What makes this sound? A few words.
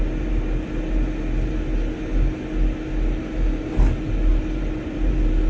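wind noise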